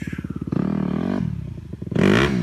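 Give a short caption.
Honda enduro motorcycle's engine idling with a fast, even thump.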